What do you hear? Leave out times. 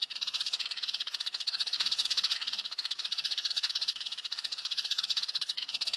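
A flock of Eurasian tree sparrows chirping in a dense, continuous chatter. It is a sparrow flock-calling recording of the kind played to lure sparrows in.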